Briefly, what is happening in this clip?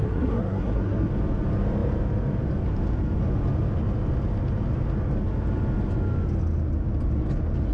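Porsche 911's flat-six engine running under load as the car is driven around an ice track, its note rising and falling again and again with throttle and gear changes.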